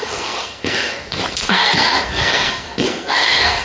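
A woman breathing hard from exertion during low side-to-side squat steps, heard close on a clip-on microphone: two or three noisy breaths without voice. A brief high squeak comes about one and a half seconds in.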